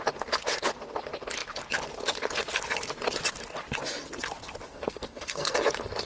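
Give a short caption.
Close-miked ASMR eating sounds: wet chewing and mouth clicks as mutton curry with rice is eaten by hand, with the food squishing under the fingers.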